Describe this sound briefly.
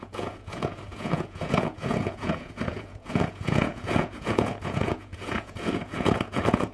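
A soapy bath sponge thick with foam is squeezed and scrubbed by hand close to the microphone, making wet squelching and crackling bubbles in quick repeated strokes.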